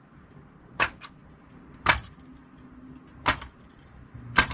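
Gauge needles of a Chevy Silverado instrument cluster snapping off their shafts as they are pried up with a small tool: four sharp clicks about a second apart, the first followed quickly by a smaller tick.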